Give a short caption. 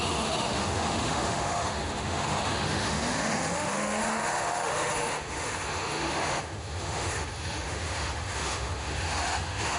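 Engines of full-size demolition derby cars revving hard over and over, their pitch climbing and dropping, with the sharp bangs of cars crashing into each other several times.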